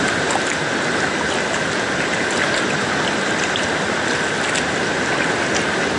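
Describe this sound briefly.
The Doubs river in flood, its fast water rushing steadily past the drowned bank trees.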